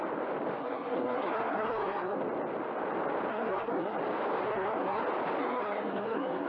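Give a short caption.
Rushing airflow over the onboard action camera's microphone on an unpowered Volantex Phoenix 2400 RC glider in flight.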